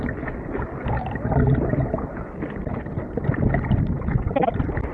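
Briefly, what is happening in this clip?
Sea water sloshing and splashing around a camera held at the surface by a swimmer, close and muffled.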